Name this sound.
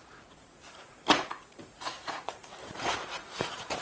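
cardboard packaging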